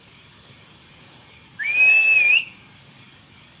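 A person whistling one held note just under a second long, sliding up at the start and flicking higher at the end: a whistle to call street cats to food.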